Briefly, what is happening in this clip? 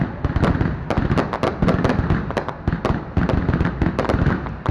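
Fireworks display.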